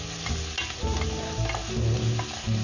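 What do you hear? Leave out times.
Wooden spoon stirring onion, garlic and ginger as they sauté in a stainless steel pan: a steady sizzle with irregular sharp taps and scrapes of the spoon against the pan.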